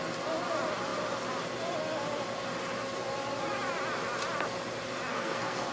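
Newborn basset hound puppies squeaking and whimpering faintly while they nurse, small wavering cries over a steady hum. A single sharp click comes about four and a half seconds in.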